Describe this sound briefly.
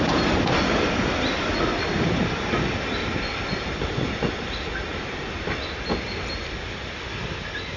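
Small saddle-tank steam locomotive and its train of vintage wooden carriages passing close by.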